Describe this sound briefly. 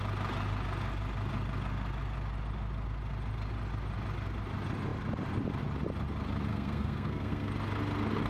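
Six-wheel dump truck's diesel engine running steadily at low revs.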